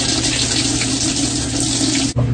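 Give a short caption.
Top-load vertical modular washer in self-diagnostic mode, with a steady low hum throughout.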